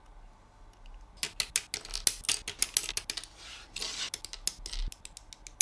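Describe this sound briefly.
Small plastic parts of a Flame Toys Optimus Prime model kit clicking and tapping as they are cut from the runner with a hobby knife and fitted together.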